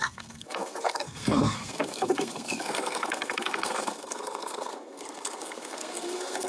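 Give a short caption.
Ratchet wrench clicking rapidly as it works a brake caliper bolt.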